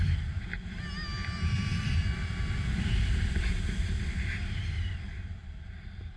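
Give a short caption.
Airflow buffeting the camera microphone during a tandem paraglider flight: a loud, steady low rumble.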